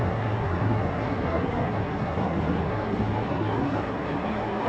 BNSF Bridge, Valley Park, Missouri, USA - BNSF Bridge
Recording from Meramec Greenway beneath the BNSF railway bridge where it crosses the Meramec River. It is a Baltimore three span through truss bridge and was built in 1923. An estimated 30 trains cross it a day. A couple is heard overhead returning from a dangerous walk to its center pier.
Saint Louis County, Missouri, United States